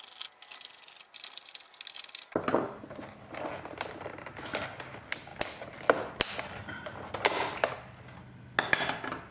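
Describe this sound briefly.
Hands and a screwdriver working on a plastic LCD monitor's stand and casing: a steady stream of small clicks, taps, knocks and scrapes of plastic and metal as the stand's screws are undone and the monitor is moved about.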